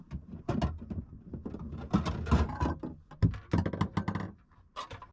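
Plates and dishes clattering and knocking against each other as they are taken out of an overhead caravan kitchen cupboard. A dense run of knocks that thins out near the end.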